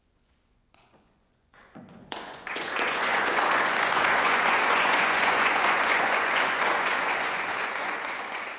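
Audience applauding in a hall: a few scattered claps at first, swelling to full applause about two and a half seconds in, then dying away near the end.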